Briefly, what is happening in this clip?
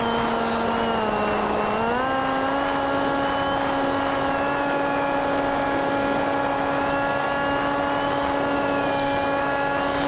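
Brushless electric motor and 8x6 propeller of a TekSumo FPV plane, heard through the onboard camera: a steady buzzing whine over rushing wind noise.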